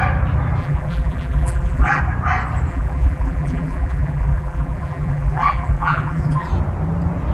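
Working dog barking in doubled barks, three pairs a few seconds apart with a weaker single bark after the last, over a steady low hum.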